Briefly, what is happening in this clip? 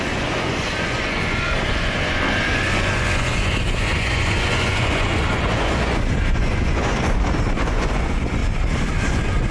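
Wind buffeting the microphone on a moving motorcycle, over the motorcycle's engine running steadily.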